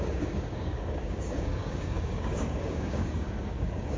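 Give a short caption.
Union Pacific freight train's cars rolling past close by: a steady loud rumble of steel wheels on rail with clickety-clack, and frequent short high-pitched clicks and squeaks from the wheels.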